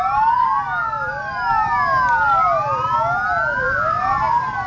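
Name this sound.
siren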